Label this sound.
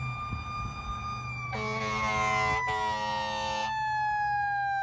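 fire engine siren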